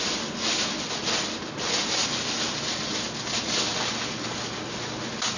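Clear plastic bag crinkling and rustling in repeated bursts as it is handled and pulled open, with a sharp click near the end.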